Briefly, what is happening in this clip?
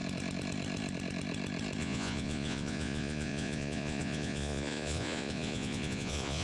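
Stihl MS 661 two-stroke chainsaw with a 1.5 m bar running at high revs and sawing through a bundle of firewood logs.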